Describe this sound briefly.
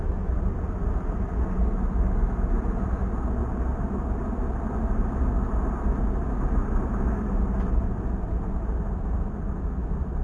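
Steady engine and road noise of a vehicle on the move.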